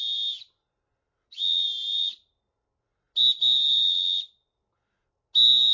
Sound effects > Objects / House appliances
A fox 40 whistle blowing.